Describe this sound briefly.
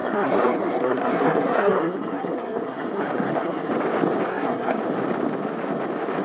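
Steady rush of wind on the microphone and bicycle tyres rolling on tarmac while cycling along a country lane. The noise swells and eases slightly with the ride.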